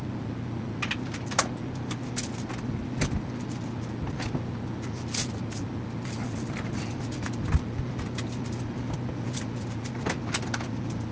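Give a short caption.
A steady low hum of room noise.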